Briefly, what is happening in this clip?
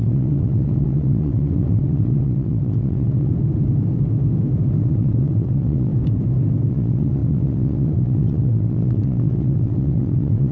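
Jet airliner cabin noise in flight: the engines and rushing air make a loud, steady, deep rumble with no change in pitch.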